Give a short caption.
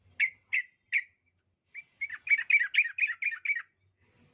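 Yellow-vented bulbul (trucukan) singing in full voice.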